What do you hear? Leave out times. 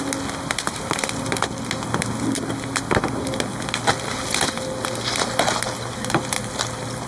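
Dry wood cracking and snapping in irregular sharp pops of varying loudness.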